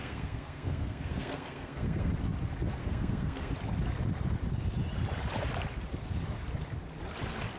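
Wind rumbling on the microphone over shallow saltwater lapping and sloshing, with a few soft splashy swishes of water.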